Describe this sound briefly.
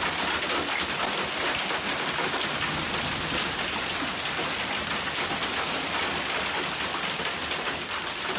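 Heavy hail mixed with rain from a supercell thunderstorm pelting down on cars and the ground: a loud, steady, dense hiss full of tiny impact clicks.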